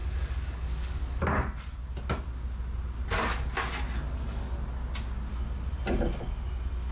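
A handful of knocks and clunks of parts and tools being handled against plywood walls and a wooden shelf, the loudest about a second in, over a steady low hum.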